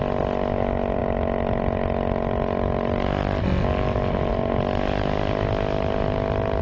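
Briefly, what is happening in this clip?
Modified GX160 single-cylinder four-stroke minibike engine running at high, steady revs at speed.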